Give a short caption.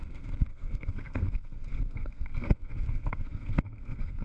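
Mountain bike riding over a rough, rocky trail, heard from a camera on the rider: wind rumbling on the microphone with a constant rattle and clatter of the bike over stones.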